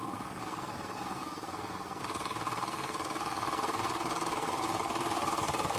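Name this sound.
engine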